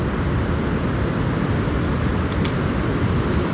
Ąžuolija, Lithuania, wind play
Strong wind. Reeds and trees.